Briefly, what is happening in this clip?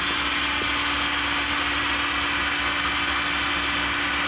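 Claas Jaguar 970 forage harvester with its MAN V8 engine running steadily, a constant drone with a high whine from the machine.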